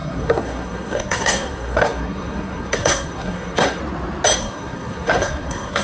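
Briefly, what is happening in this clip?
White plastic trays of a metal-poled storage rack clattering as they are handled: about a dozen sharp, irregular clacks and knocks.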